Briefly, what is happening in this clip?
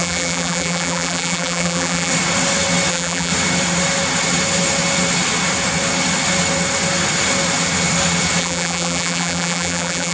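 Airbus A400M's TP400 turboprop engines and eight-bladed propellers running at ground idle. A loud, steady whine with several high held tones over the even rush of the propellers.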